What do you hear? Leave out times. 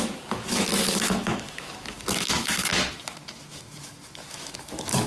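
A dog ripping masking tape and cardboard off a taped-up box with its teeth, in a handful of separate tearing bursts.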